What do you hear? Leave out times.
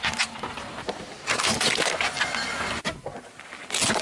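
Car tyre rolling over and crushing small objects on asphalt.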